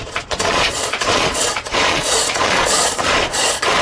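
Pull-cord food chopper (Bunbun Chopper) whirring with each quick pull of its string, about two pulls a second, its spinning blades mincing onion in the plastic bowl.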